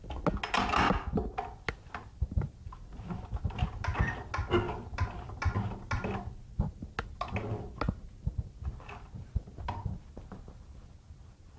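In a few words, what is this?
sewing machine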